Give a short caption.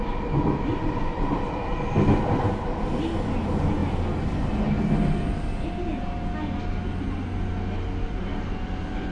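Inside the motor car of a JR East E217-series electric train, the Mitsubishi IGBT VVVF inverter and MT68 traction motors whine in steady and gently shifting tones as the train pulls away from a platform. As it runs on, the wheels rumble and clatter over rail joints and points.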